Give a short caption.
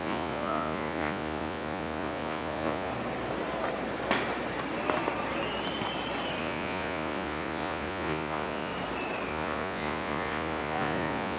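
Steady outdoor background noise with scattered light clicks and taps from a set of push-ups on wooden gymnastic rings and their straps.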